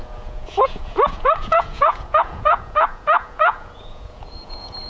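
Turkey calling: a loud run of about ten quick notes, roughly three a second, over some three seconds.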